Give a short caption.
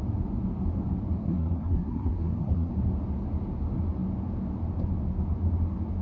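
Steady, low, muffled rumble of a car driving at highway speed, mostly tyre and road noise with the engine.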